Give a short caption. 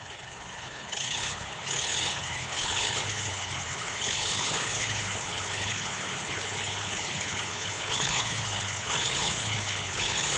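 Universal 650 tractor's four-cylinder diesel engine working under load as it drags long logs.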